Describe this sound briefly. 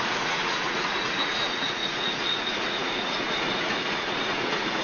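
Freight cars of a Union Pacific mixed freight train rolling past at steady speed, their wheels running on the rails with a steady rolling noise.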